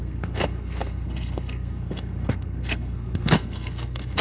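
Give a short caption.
A spade cutting into grass turf and soil.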